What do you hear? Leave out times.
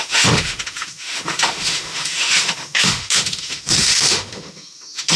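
Dozens of irregular knocks and clatters, some in quick runs, over a steady high-pitched hiss.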